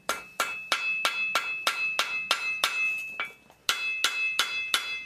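Hand hammer striking a hot horseshoe-rasp blade on an anvil, about three blows a second, each one ringing. There is a short pause a little past halfway, then the blows resume. The smith is forging a bevel on one edge of an adze blade.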